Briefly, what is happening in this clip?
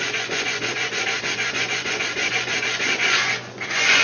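Sandpaper being rubbed by hand along the edge of a wooden board in fast back-and-forth strokes.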